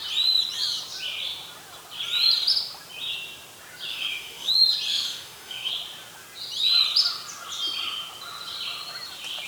Kagawong, ON, Canada - Dawn chorus
Early morning birdsong, Lake Huron waves in distance. Recorded with LOM Uši Pro omni mics and Tascam DR-680mkII. EQ and levels postprocessing.